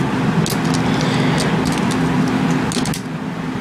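A few light clicks and taps of Rilakkuma pens being handled and laid down on a table, two of them close together about three seconds in, over a steady faint hiss.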